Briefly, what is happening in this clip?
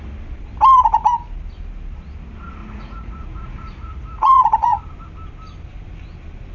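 Zebra dove (perkutut) singing.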